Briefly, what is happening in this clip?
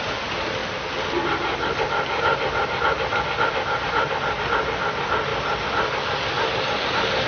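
Model trains running on a layout: a steady rushing of metal wheels on track.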